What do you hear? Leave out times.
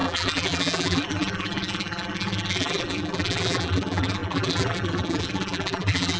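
Ride-on lawnmower engine running loud through a custom 2-inch stainless straight-pipe exhaust.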